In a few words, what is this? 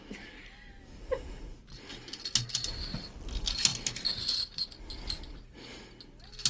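game pieces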